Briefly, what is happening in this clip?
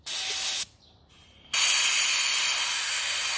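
Compressed-air blow gun blasting through the ports of a Bosch idle air control valve, a loud hiss in three blasts.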